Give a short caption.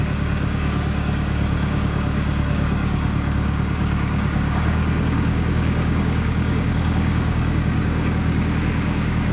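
Farm tractor's diesel engine running steadily at low revs.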